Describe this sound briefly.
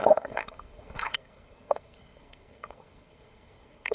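Water heard through a submerged camera: scattered clicks, knocks and bubbly gurgles of water moving.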